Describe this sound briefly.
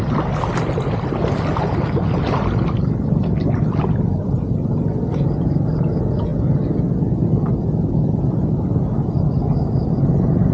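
Canal water flowing into a freshly cleared culvert, a steady low rumble.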